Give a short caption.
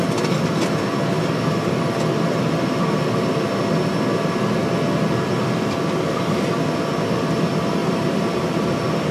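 Cessna 208B Grand Caravan's Pratt & Whitney PT6A turboprop and propeller running at low taxi power, heard from inside the cockpit: a steady engine noise with a constant whine.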